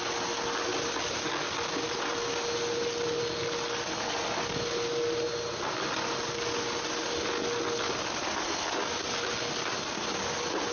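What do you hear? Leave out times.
Bissell upright vacuum cleaner running with a steady motor whine while it sucks up crunchy debris from a rug.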